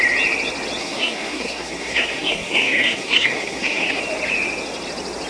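Marsh ambience: birds giving short, hooked chirps in quick runs now and then, over a steady high insect trill.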